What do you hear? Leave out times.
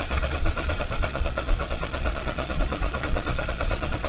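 Green Goddess, a 15-inch gauge 4-6-2 steam locomotive, running under steam, heard from its open cab.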